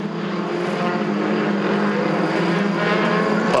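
Several touring-car engines running together in a steady, slightly wavering drone as a bunched queue of cars drives past at reduced pace under red flags.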